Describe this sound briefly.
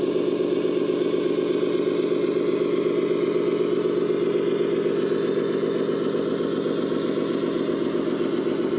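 Diesel truck engine sound from an RC truck's sound unit, idling steadily with a fast, even beat.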